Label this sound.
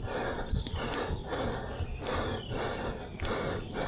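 footsteps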